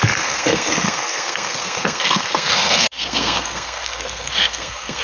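Plov sizzling and hissing in a cast-iron kazan as a slotted skimmer turns the rice, with scattered light clicks and scrapes. The hiss breaks off abruptly about two and a half seconds in and resumes.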